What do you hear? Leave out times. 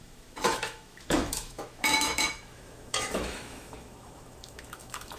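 Kitchen clatter of metal pots and dishes.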